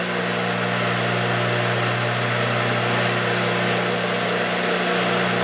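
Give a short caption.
Craftsman 12-inch radial arm saw running at speed with a steady whirring hum.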